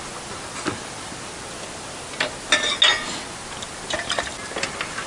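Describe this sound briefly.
Scattered light clicks and clinks of camp cookware being handled at a small stove.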